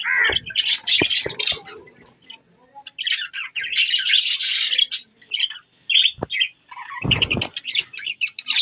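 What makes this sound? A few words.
budgerigar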